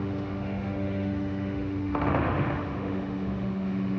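A steady engine drone holding one even pitch, with a short rush of noise about two seconds in.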